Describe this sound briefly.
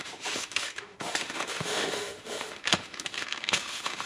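A cardboard box being torn open by hand and plastic-bagged parts pulled out.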